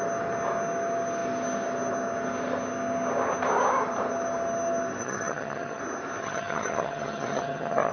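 Vacuum cleaner running steadily, a motor whine over a rush of air, swelling briefly about three seconds in.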